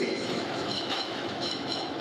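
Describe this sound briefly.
A metal lathe and workshop machinery running with a steady din, with a hand file scraping on steel sprocket blanks turning in the lathe chuck, and scattered sharp metal clinks and knocks as the steel work is handled.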